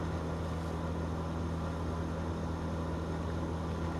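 Steady low hum of the Ekomobiili wood gasifier's blower running during heat-up, with an even hiss over it.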